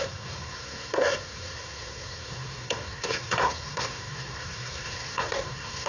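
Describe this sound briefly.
Oil sizzling in a frying pan as a metal spatula stirs and scrapes fermented soybeans and shredded ginger, with many quick scrapes and taps.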